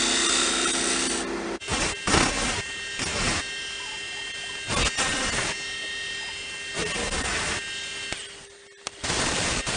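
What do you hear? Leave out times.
Wood lathe running while a gouge cuts into a spinning sugar pine blank: loud scraping bursts over the motor's steady hum.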